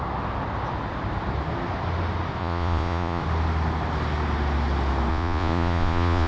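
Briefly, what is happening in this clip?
Volkswagen Golf Mk7 GTI Performance with its mid resonator deleted driving past.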